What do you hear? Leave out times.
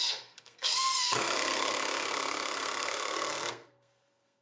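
Cordless power tools driving 3-inch deck screws into a pressure-treated 4x4 post, one after another.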